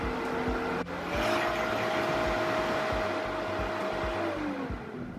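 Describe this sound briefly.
Pentair IntelliFlo variable-speed pool pump motor changing speed as its keypad buttons are pressed.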